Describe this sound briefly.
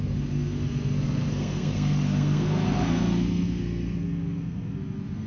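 Several Lamborghini supercar engines running at low speed as a line of the cars rolls slowly past, a deep steady drone.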